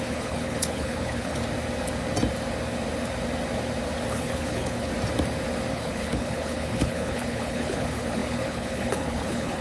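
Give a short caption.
Steady hum of a running air conditioner, even and unchanging.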